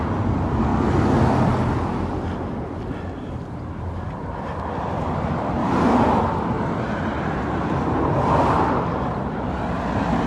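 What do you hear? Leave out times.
Road traffic.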